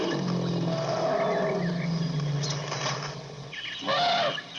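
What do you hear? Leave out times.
Elephants calling.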